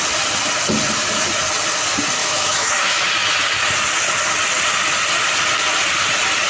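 Chopped onion sizzling faintly in ghee and oil in an aluminium pot, a gentle sauté. The hiss grows a little louder about two and a half seconds in, and there is a small knock about half a second in.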